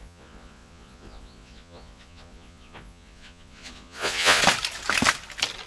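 Small birds chirping faintly, then about four seconds in a loud, close rustling and crunching lasting about a second and a half.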